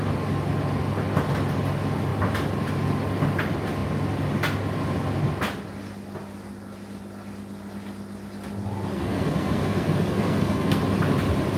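Indesit IDC8T3 condenser tumble dryer running with a steady hum and occasional light clicks. About halfway through, the main drum noise drops away for roughly three seconds, leaving a quieter steady hum, then picks up again.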